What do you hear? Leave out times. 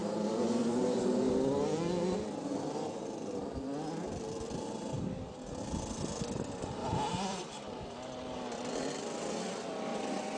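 Several small youth motocross bikes, among them a KTM 65 SX two-stroke, revving up and down together as they ride around a dirt loop. Their engine notes overlap, each one rising and falling as the riders open and close the throttle.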